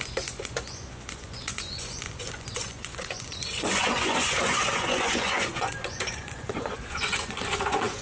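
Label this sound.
ladle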